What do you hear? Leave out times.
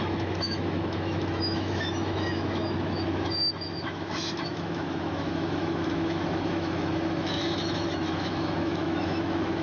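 New Holland E385 crawler excavator's diesel engine running steadily.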